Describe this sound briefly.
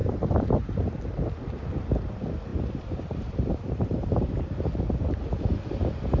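Wind buffeting the microphone in irregular gusts, a rough low rumble that rises and falls.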